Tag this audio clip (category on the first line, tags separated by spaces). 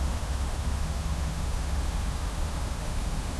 Soundscapes > Nature
phenological-recording alice-holt-forest soundscape field-recording natural-soundscape raspberry-pi meadow nature